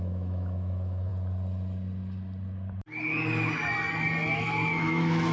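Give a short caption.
Rally cars at high revs climbing a hill road: one engine builds steadily as it approaches.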